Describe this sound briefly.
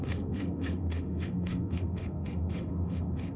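Metal lightsaber hilt parts clicking as the emitter end is twisted by hand.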